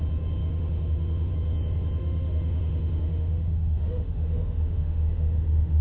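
In-cabin sound of an LS V8-swapped Nissan S14 driving at about 2,300 to 2,400 rpm: a steady low engine drone with road noise, louder in the last second.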